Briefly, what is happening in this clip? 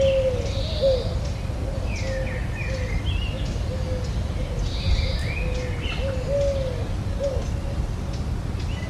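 Birds calling.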